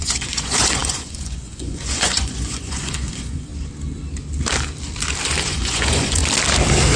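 Small knife cutting and trimming wild mushroom stems by hand over dry leaf litter, with scattered crackling and scraping of dry leaves and handling. A sharp click comes a little past halfway, and a louder scrape near the end.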